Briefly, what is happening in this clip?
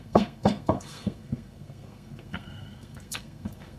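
Kitchen knife chopping through hatahata (sandfish) on a plastic cutting board.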